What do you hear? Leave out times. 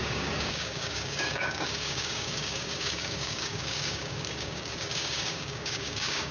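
Steady kitchen hiss of a wok range with a tap running.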